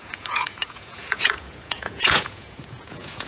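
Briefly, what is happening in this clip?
Dry tinder and pine needles crackling and rustling as they are laid on a freshly lit campfire.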